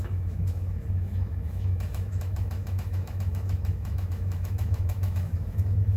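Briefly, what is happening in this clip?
Steady low hum of a motor or appliance running in the room, with faint light taps of a fan brush dabbing paint onto the painting.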